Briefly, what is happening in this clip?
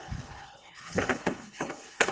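Handling noise from flat ribbon cables and their connectors on a TV's T-con board: a few faint, scattered clicks and taps.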